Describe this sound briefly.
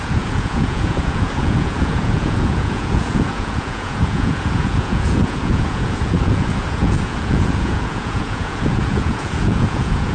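Steady, fluctuating wind rumble on the microphone, with a few faint ticks.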